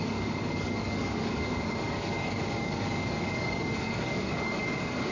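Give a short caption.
London Overground electric train standing at an underground platform, its onboard equipment running with a steady hum and a constant high whine.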